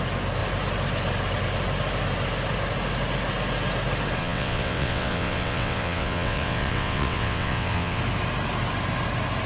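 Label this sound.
tractor engine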